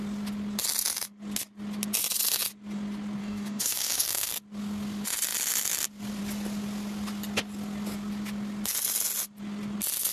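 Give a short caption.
Wire-feed (MIG) welder laying short beads on steel tubing.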